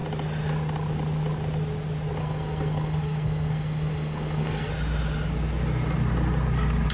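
A steady low machine hum, joined by a deeper rumble about five seconds in, with one faint click near the end.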